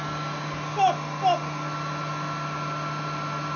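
Handheld hair dryer blowing steadily on a dog's wet coat. About a second in come two short, falling, high-pitched cries, about half a second apart.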